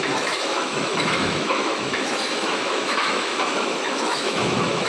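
Steady, dense mechanical clatter of a wire mesh welding machine running, with irregular light knocks and no pauses.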